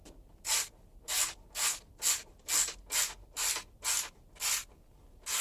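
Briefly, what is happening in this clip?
A socket ratchet being worked on a bolt in an ATV's battery box while the battery is reinstalled: each back-stroke gives a short, scratchy zip of pawl clicks.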